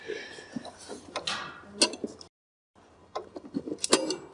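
Ratchet wrench clicking and metal clinking as the cover bolts are backed out of a snowmobile's primary drive clutch, in short irregular bursts with a brief break about halfway.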